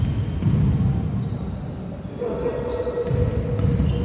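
Live basketball play on a hardwood gym floor: a ball bouncing and sneakers squeaking in short chirps, with the sound of a large sports hall.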